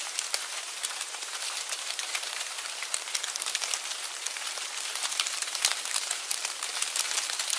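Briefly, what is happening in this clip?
A steady hiss of noise dense with fine ticks and crackles, like rain pattering on a surface, holding even throughout.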